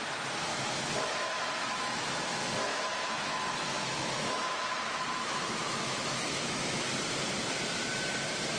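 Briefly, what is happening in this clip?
Wood sawdust making machine, a log crusher that combines a chipper and a hammer mill, running loaded as it grinds wood into fine sawdust: a loud, steady rushing noise with a faint whine.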